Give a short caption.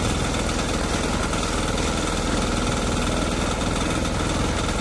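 Small engine of a portable drum concrete mixer running steadily under load.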